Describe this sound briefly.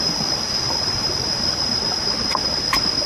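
Wooden pestle pounding garlic and red chillies in a stone mortar.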